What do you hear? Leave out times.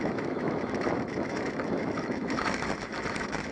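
Bicycle rolling along a park path, its tyres crunching over gravel, with a steady rumble and frequent rattling clicks.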